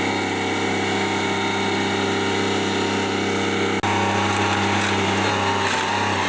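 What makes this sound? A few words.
tractor engine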